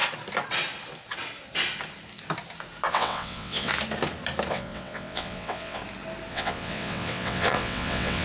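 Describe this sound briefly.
Irregular clicks and small knocks of hands working the plastic timer housing and pushing wire connectors onto a washing machine timer.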